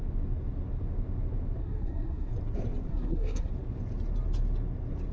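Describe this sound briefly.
Truck diesel engine running with a steady low rumble, heard from the cab.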